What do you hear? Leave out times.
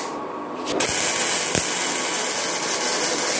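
Electric arc welding on a steel tube frame.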